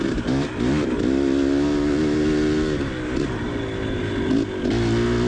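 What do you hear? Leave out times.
KTM 300 XC two-stroke single-cylinder dirt bike engine revving up and down again and again as the throttle is worked.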